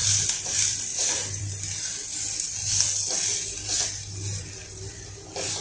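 A spatula stirring and scraping a coriander, peanut and coconut filling in a non-stick kadhai, with repeated strokes over a light sizzle of the frying mix.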